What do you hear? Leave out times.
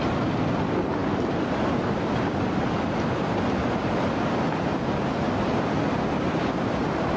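Tsunami floodwater surging through a street, a steady rush of turbulent water.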